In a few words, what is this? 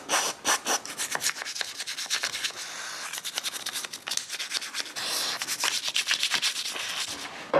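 toothbrush scrubbing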